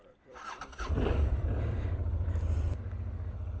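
2005 Honda Transalp 650's V-twin engine starting about a second in, running a little higher at first, then settling into a steady, evenly pulsing idle about a second before the end.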